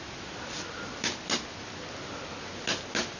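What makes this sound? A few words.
finger tapping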